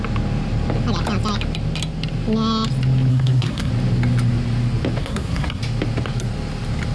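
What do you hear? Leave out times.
Hand ratchet clicking in irregular short runs while spark plugs are tightened by hand, over a steady low hum. The ratchet has a lot of backlash, so it is worked in many short strokes.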